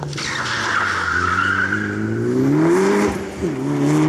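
Mitsubishi Lancer Evolution IX rally car's turbocharged four-cylinder engine revving hard under acceleration out of a corner, with its tyres skidding on the dusty surface. The revs climb steadily, drop at a gear change about three seconds in, then climb again.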